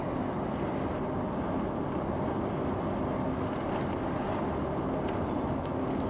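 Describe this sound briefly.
Steady travel noise inside a moving vehicle: an even rumble with a faint steady hum underneath.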